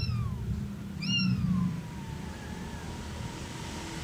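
A very young kitten mewing twice while being bottle-fed: high, faint cries that fall in pitch, the second trailing off into a thin fading whine.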